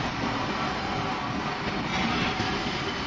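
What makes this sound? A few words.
lathe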